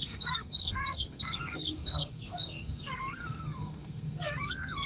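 Newborn puppies squeaking and whining faintly while they nurse, a few short rising-and-falling squeals. Twice a rapid run of high chirps, about five a second, sounds alongside them.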